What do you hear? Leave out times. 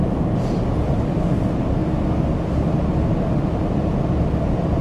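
Steady low room rumble with no distinct events.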